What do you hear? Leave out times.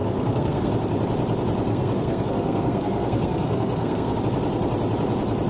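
Multi-needle embroidery machine stitching a logo at speed: a rapid, steady clatter of needle strokes that does not let up.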